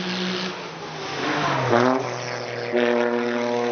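Toyota GR Yaris race car's turbocharged three-cylinder engine going past trackside. The steady engine note falls in pitch about two seconds in, then the engine pulls again on a steady note from about three seconds in.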